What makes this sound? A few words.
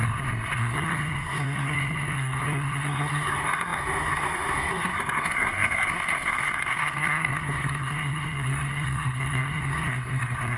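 drone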